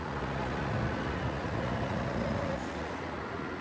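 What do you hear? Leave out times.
Road traffic ambience: a steady wash of traffic noise, with vehicles passing and a few short high chirps over it.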